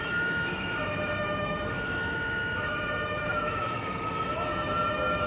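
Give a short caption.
Fire-engine sirens sounding together over street traffic.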